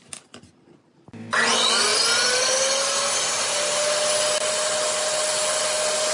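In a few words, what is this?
bandsaw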